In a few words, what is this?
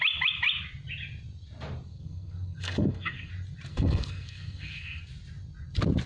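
bulbul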